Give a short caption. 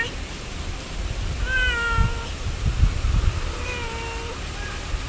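Domestic cat meowing repeatedly.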